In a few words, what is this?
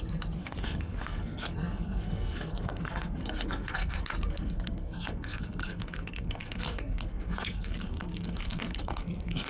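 plastic bag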